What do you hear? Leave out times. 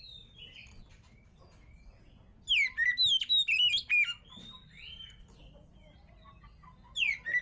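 Oriental magpie-robin singing.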